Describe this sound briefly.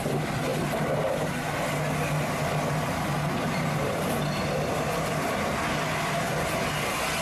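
LNER A4 steam locomotive moving slowly past with a steady hiss of escaping steam and running-gear noise.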